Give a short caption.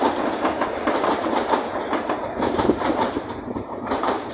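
Electric commuter train accelerating away.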